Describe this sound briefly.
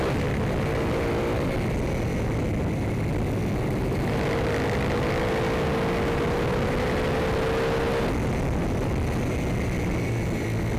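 Onboard sound of a motorcycle ridden hard on a track: the engine's pitch climbs under acceleration and falls off for braking and corners, again and again, over a constant rush of wind noise.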